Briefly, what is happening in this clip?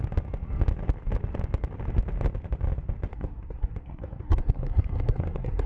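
Finale barrage of aerial display fireworks: shells bursting in rapid, overlapping booms that run together into a near-continuous rumble.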